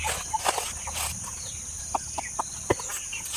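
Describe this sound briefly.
Coconut husk being split and levered off on an upturned hoe blade: irregular sharp cracks and rips of fibrous husk.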